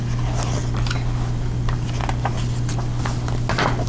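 Pages of a picture book being opened and handled, faint scattered paper rustles and soft taps over a steady low electrical hum.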